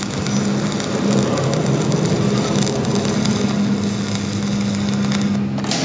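Stick (arc) welding on steel sheet: the electrode's arc crackles and sizzles steadily over a low steady hum, then stops about five and a half seconds in.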